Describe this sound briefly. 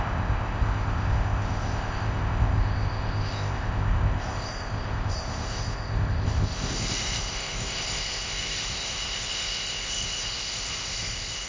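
Amtrak Superliner bilevel passenger cars rolling slowly past.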